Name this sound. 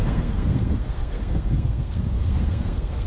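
wind and waves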